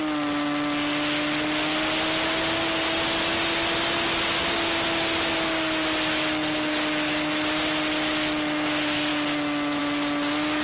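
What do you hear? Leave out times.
Motor and propeller of an RC model DG1000 glider, heard from a camera on board: a loud, steady whine with several overtones that shifts slightly in pitch a few times, over a rush of wind.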